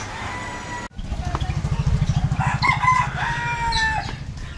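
A rooster crowing, its call ending in a held note that falls away near the end, over a loud low rumble that starts about half a second in.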